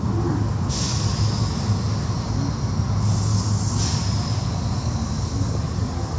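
Car wash equipment running: a steady low rumble, with a high hiss that comes in suddenly about half a second in and drops away around three and a half seconds in.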